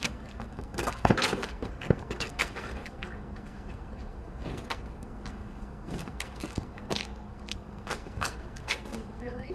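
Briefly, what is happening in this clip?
A tennis rally on an asphalt court.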